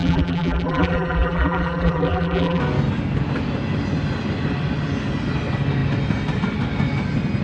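BNSF freight train passing close by: GE diesel locomotives running, then empty well cars rumbling and clacking over the rails. About half a second in, a locomotive horn sounds for roughly two seconds.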